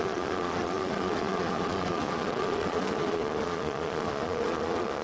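SFO AirTrain automated people-mover car running along its guideway, heard from inside the car: a steady rumble of running noise with a motor whine that rises slowly in pitch.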